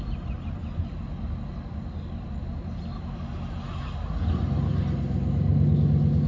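Engine of a 1993 Dodge D150 pickup running as the truck pulls away slowly. About four seconds in it gets louder and settles into a steady low drone.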